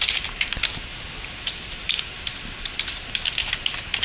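Typing on a computer keyboard: runs of quick, irregular keystrokes with short pauses between them.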